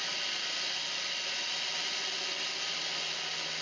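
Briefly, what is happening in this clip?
Corded DeWalt electric drill running steadily at one speed under light pressure, cutting a hole through the glass wall of an aquarium sump with a glass bit.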